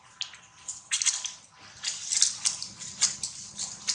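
Irregular soft clicks and crackles, several a second, from a mother and baby long-tailed macaque lying close together on grass and dry leaves.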